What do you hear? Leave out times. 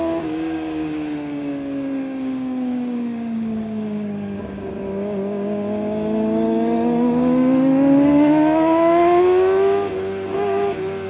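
Kawasaki ZX-25R's 249 cc inline-four engine running through an Orion aftermarket exhaust, its pitch rising and falling steadily with a few sudden steps up and down.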